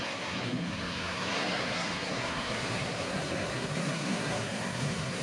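Jet airliner's engines running loud and steady as a Boeing 737-900ER rolls out along the runway just after touchdown. The sound is a broad, even rush of jet noise. The aircraft's engines are CFM56-7B turbofans.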